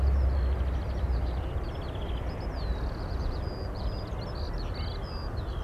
Weimar, Deutschland - westpunkt
SeaM (Studio fuer elektroakustische Musik) klangorte - WestPunkt
Germany, April 2012